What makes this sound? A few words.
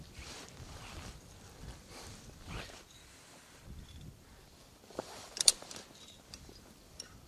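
wind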